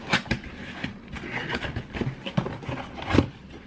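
Cardboard box lid being pried up and lifted off: cardboard scraping and rubbing with a run of light knocks, and one louder knock about three and a half seconds in.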